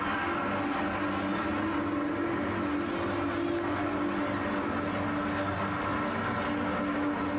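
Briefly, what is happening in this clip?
Loud live industrial-metal band sound heard from within the audience: a dense, droning wall of sustained distorted chords without a clear beat.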